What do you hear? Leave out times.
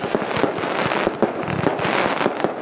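Fireworks going off without pause: a dense run of bangs and crackling from ground fountains and aerial bursts.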